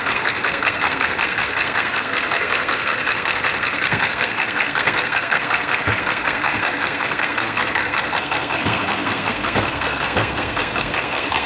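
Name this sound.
paper machine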